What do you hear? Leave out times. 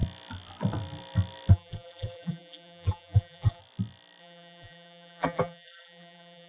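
Computer keyboard keys tapped in a quick, uneven run of about a dozen strokes while a password is typed.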